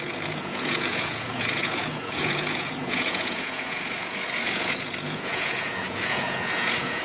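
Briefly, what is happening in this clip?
Motor-driven polishing wheel running steadily with a monel ring held against it, buffing the ring to a final shine.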